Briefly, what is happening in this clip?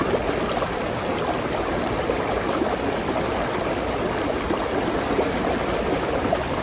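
Small stream babbling steadily, a continuous gurgling rush of running water, with a few brief louder splashes here and there.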